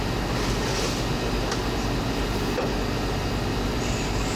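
Sea Ray motor yacht's engines running under way: a steady low rumble, with a couple of faint ticks in the middle.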